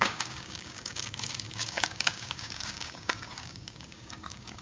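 Clear plastic wrapping crinkling and rustling in the hands as accessories are handled in a cardboard box, with irregular sharp crackles, the loudest about a quarter second in.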